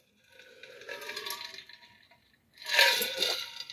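A man drinking from a plastic tumbler-style mug: faint sipping and swallowing, then a louder, short, breathy noise about three seconds in as he finishes the drink.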